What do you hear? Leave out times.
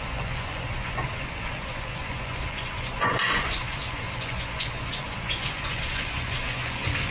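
Sliced onions sizzling in hot corn and olive oil in a frying pan, the sizzle slowly growing louder as they fry.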